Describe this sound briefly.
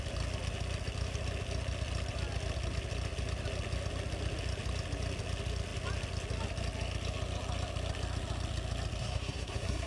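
Portable fire-pump engine idling steadily.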